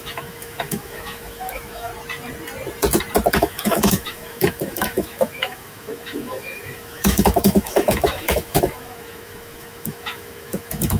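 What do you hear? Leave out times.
Typing on a computer keyboard.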